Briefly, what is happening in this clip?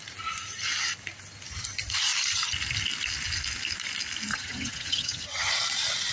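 Wood campfire crackling with scattered small pops.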